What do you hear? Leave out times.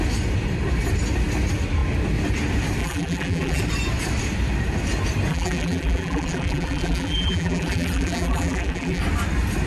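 Freight train wagons rolling past close by: a steady, loud, heavy rumble of steel wheels on rail, with clattering clicks as the wheels cross rail joints.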